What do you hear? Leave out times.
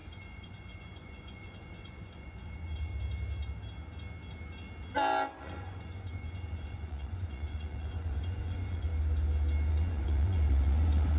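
Long Island Rail Road diesel locomotive approaching on a train with two locomotives.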